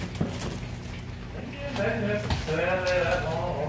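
Guinea pig calling: a wavering, bleat-like pitched call from about two seconds in until near the end, after a few faint clicks and rustles in the hay and wood shavings.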